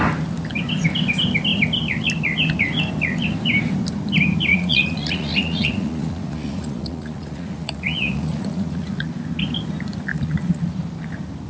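A songbird sings a fast run of chirps through the first half, with a lone chirp later on, over a low steady hum. Underneath come scattered wet clicks of a dog licking and chewing a raw feathered chicken.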